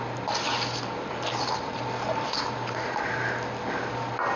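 Spatula stirring thick chocolate muffin batter in a stainless steel bowl: faint squishing, with a few light clicks, the clearest near the end.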